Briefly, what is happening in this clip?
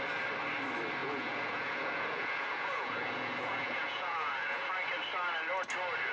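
A Galaxy CB base radio's speaker carrying a weak received signal.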